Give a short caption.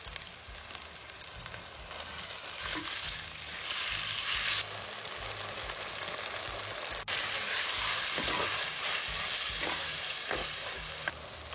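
Green chilies and onions sizzling in hot oil in a clay pot while a spatula stirs them, with a few sharp clicks of the spatula on the pot.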